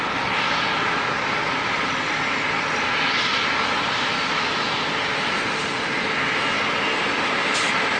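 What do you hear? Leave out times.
Jet engines of a Boeing 747-400F freighter running, a continuous noise with steady whining tones.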